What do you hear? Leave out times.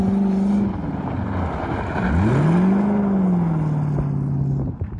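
Lexus SC400's V8 held at high revs as the car spins donuts on loose gravel, the rear tyres spraying stones.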